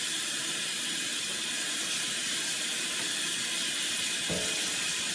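Hot water running from a kitchen tap in a steady hiss as a microfiber cloth is wet under it, with a brief thump about four and a half seconds in.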